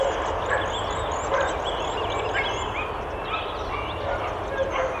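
Many boarding-kennel dogs barking at once, their barks overlapping without a pause.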